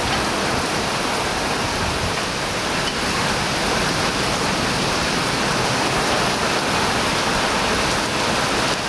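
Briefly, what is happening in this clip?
Summer storm rain falling steadily on garden trees and plants, a dense even hiss, with a few short low rumbles.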